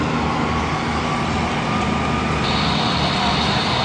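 Jet turbine running with a steady rushing roar; a whine rises slowly in pitch, and a second, higher whine comes in about two and a half seconds in, over a low steady hum.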